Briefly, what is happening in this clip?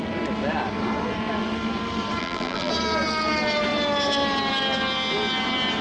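Small engine of a radio-controlled model powered parachute running with a steady drone, its pitch sliding slowly down and back up as the model comes in to land.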